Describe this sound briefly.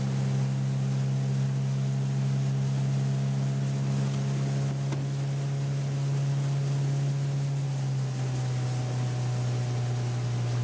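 Outboard motor of a coaching launch running steadily while pacing a rowing shell.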